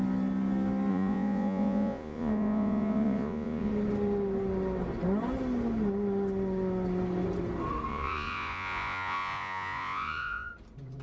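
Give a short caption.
Honda Civic SiR's 1.6-litre VTEC four-cylinder engine revving hard on track, heard from inside the cabin, its pitch stepping down at each gear change.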